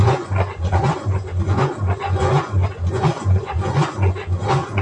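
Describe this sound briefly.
New hand-cranked metal corn grinder grinding fresh corn kernels into masa.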